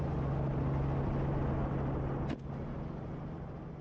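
Helicopter rotor and engine noise heard through an open cabin door in low flight: a loud steady rush with a low hum, broken by a short sharp crack about two and a half seconds in and again near the end.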